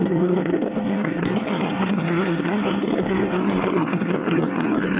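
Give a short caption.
Small single-cylinder four-stroke pit bike engine running as the bike is ridden around.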